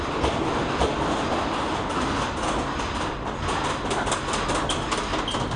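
Loud steady engine roar on an airport apron, a rushing noise over a low rumble, with scattered light clicks.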